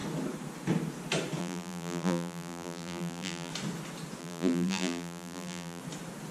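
Scattered faint clicks and knocks as a person climbs down off a compact tractor and walks across the pavement toward the garage, footsteps included. A faint low hum lies underneath and eases off.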